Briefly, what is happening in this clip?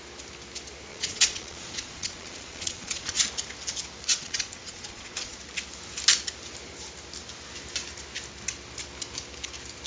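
A chihuahua's claws clicking irregularly on a tile floor as she walks about.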